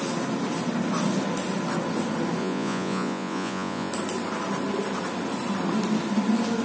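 Pencil sketching on paper: a run of short, light scratchy strokes as lines are drawn in.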